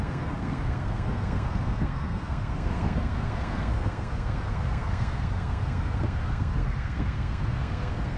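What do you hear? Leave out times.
Steady street traffic noise, an even rumble heavy in the low range.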